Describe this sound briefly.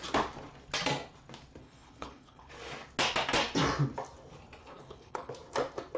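A sealed hobby box of 2015-16 Upper Deck The Cup hockey cards being opened by hand: irregular taps, scrapes and rustles of the box and its hard inner case being handled, lifted out and unlidded.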